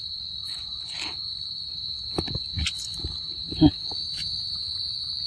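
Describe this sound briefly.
Insects droning steadily at one high pitch.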